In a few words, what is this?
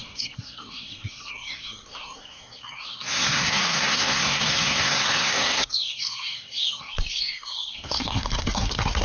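small motor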